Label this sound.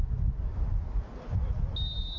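whistle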